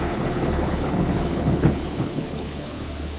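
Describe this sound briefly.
Rain falling steadily.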